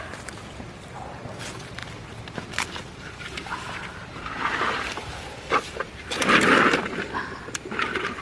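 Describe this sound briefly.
Water sloshing and splashing in irregular bursts at the river's edge.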